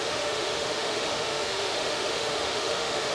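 Loud, steady rushing noise from the cooling fans of many running ASIC bitcoin miners in a mining farm.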